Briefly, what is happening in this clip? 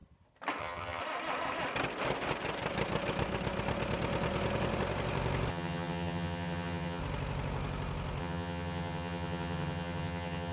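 Case VAC tractor's four-cylinder gasoline engine cranking briefly.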